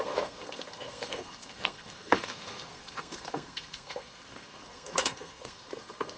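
Raccoons feeding from plastic buckets: irregular small clicks, knocks and crunches of chewing, and of teeth and claws against the plastic, with a sharper knock about two and a half seconds in.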